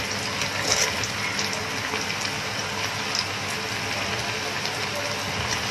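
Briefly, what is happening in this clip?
Battered pieces frying in a pan of hot oil: a steady sizzle with scattered sharp crackles and pops.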